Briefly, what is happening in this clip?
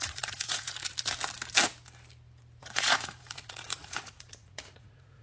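Wrapper of a 2021 Bowman baseball card pack being torn open and crinkled by hand, in two spells of crackling.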